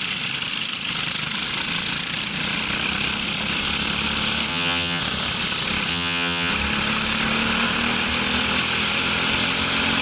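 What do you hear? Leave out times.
Briggs & Stratton LO206 single-cylinder four-stroke kart engines running at low speed in a tight pack.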